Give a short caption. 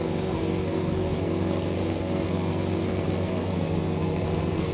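Honda 190cc four-stroke engine of a walk-behind lawn mower running steadily while it cuts grass, mixed with the engine of a backpack brush cutter working close by.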